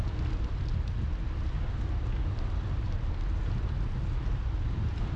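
Wind buffeting the microphone of a bicycle-mounted GoPro while riding, a steady low rumble.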